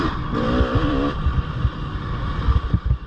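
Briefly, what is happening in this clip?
Off-road dirt bike engine revving up and down over and over while riding a rough trail, with frequent clatter and knocks from the bike over the terrain.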